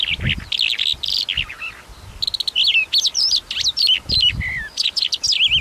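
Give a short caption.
Calandra lark singing: a fast, unbroken stream of high chirps, trills and warbling notes.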